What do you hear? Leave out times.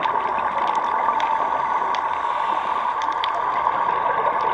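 Steady underwater ambient noise picked up by a submerged camera, a constant hiss-like wash with many faint scattered clicks and crackles.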